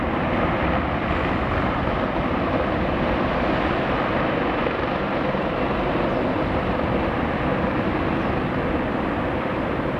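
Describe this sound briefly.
Jet engines of a twin-engine wide-body airliner at takeoff thrust: a steady rushing noise as it rolls, lifts off and climbs away.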